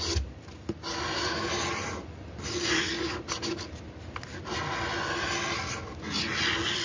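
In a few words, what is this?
scratch-off ticket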